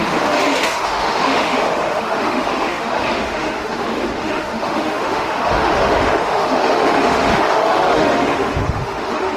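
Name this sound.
steam train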